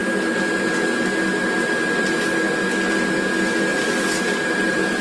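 Small electric blower fan of an inflatable Christmas decoration, taken from a Santa-on-motorcycle inflatable, running steadily to inflate a puppy inflatable. It gives a steady hum with a thin high whine.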